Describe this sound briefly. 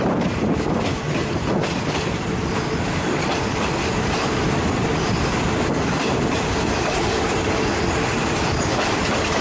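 Passenger train running along the track, heard from an open carriage window.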